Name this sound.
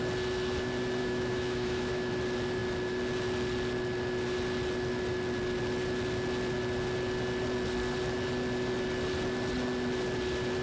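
model airplane motor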